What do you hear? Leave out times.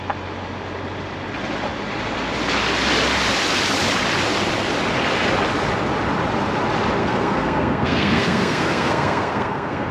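A car driving along a wet road: a steady rush of tyre and road noise with the hiss of water under the tyres.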